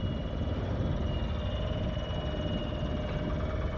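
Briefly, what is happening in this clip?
Smalley mini digger's engine running steadily under load as the machine digs.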